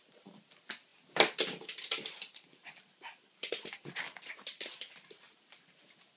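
Small dog scrambling about excitedly on a blanket over a hard floor: an irregular flurry of claw clicks, scuffs and blanket rustles, loudest about one and a half seconds in, fading out near the end.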